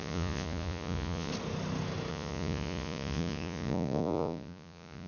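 Car engine running as a sedan pulls slowly across a parking lot, with a brief rev rising in pitch about four seconds in.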